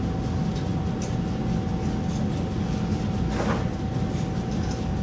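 Engine hoist straining to lift a Toyota Corolla's engine on its chain: a steady mechanical hum with faint, rapid ticking.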